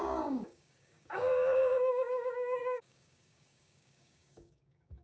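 A woman's loud cry of dismay that falls in pitch, then a longer wail held on one pitch, at her nose ring lost down the sink drain. Two faint clicks follow near the end.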